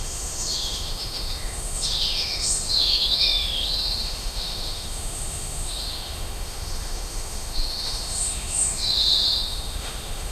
Rue des Agneaux, Orgerus, France - Bird singing - end of the day - third week of spring
France métropolitaine, France, 6 April 2022